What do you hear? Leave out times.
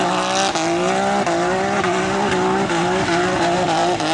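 Side-by-side UTV engine revving hard while the machine spins donuts in mud.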